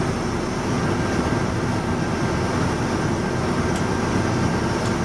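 Steady rumble and hiss of an idling coach bus heard from inside the cabin, with a faint steady whine joining about one and a half seconds in.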